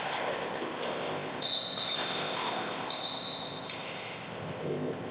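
A doubles badminton rally: several sharp pops of rackets hitting the shuttlecock. Twice a high squeal of shoes skidding on the court floor lasts about half a second.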